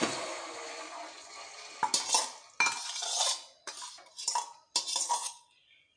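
Melted jaggery syrup pouring from a steel vessel into a steel pot, the stream tailing off over the first second or so. Then about eight short metal clinks and scrapes as the steel vessel knocks and rubs against the pot's rim while the last of the syrup is drained.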